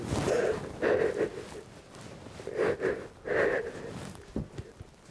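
A man crying quietly: four or so sniffling, breathy intakes with short pauses between them.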